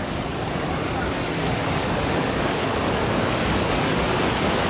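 Waterfall pouring over rocks: a steady rush of falling water that grows a little louder toward the end.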